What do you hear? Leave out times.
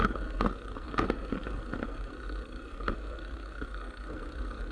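Mountain bike rolling over a rough grassy and gravel dune track.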